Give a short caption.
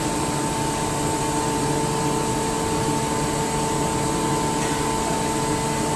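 SCR Comp SCR50M enclosed rotary screw air compressor running.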